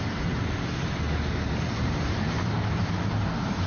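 Road traffic passing: a steady rumble of car engines and tyres.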